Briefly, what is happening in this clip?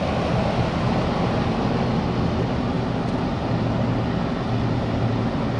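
Carrier Round One heat pump outdoor unit running: a steady rush of air from its top-discharge condenser fan over a low hum.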